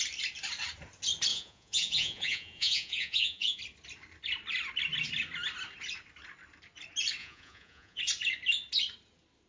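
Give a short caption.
Budgerigars squawking in distress as they are grabbed by hand in a small wire cage: harsh, rapid screeching calls in long runs.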